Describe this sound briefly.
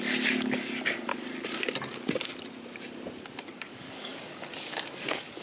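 Hands pressing and scraping potting compost around a transplanted Cape gooseberry seedling in a plastic pot: soft rustling and crumbling of soil.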